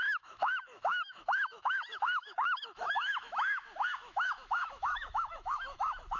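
A rapid, unbroken run of short high yelping cries, about three a second, each rising and falling in pitch, from a child's voice. A low rumble joins faintly in the second half.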